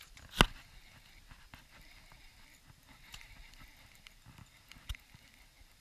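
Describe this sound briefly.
Wind buffeting the microphone in a low, steady rumble.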